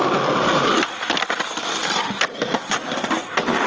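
Skateboard wheels rolling on rough pavement, then a string of sharp board clacks and knocks on concrete at irregular intervals.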